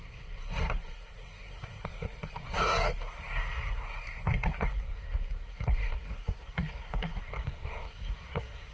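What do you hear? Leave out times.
Hong Kong double-decker tram's upper-deck body creaking and rattling.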